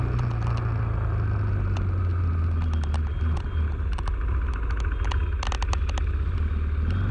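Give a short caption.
KTM 390's single-cylinder engine running under way, its pitch rising and falling as the bike speeds up and slows, over road and wind noise.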